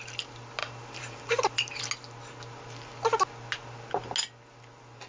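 Metal ladle and stainless sieve clinking and knocking against a glass bowl and glass jar as brine is ladled through the sieve. There are several separate sharp clinks, a few with a short ring.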